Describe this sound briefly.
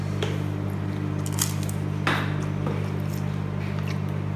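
Someone eating a fried mince samosa with their hands.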